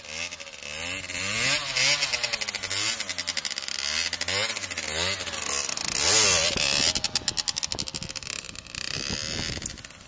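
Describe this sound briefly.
Motorcycle engine revved hard over and over during stunt riding, its pitch climbing and dropping with each throttle blip.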